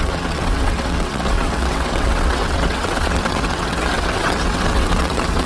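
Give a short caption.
Steady rain falling and spattering on surfaces, with a constant low rumble underneath.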